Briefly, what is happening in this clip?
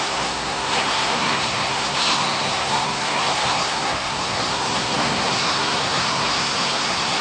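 Ocean surf breaking and washing up a sandy beach: a steady rush that swells and eases gently.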